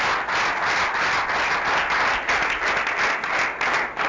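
Audience applauding, many hands clapping in a dense, steady wash.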